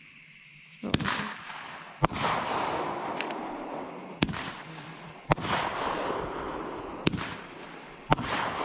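Fireworks going off: after about a second of quiet, about six sharp bangs come at irregular intervals, each trailing off in a fading hiss.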